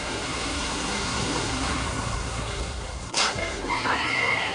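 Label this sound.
rooster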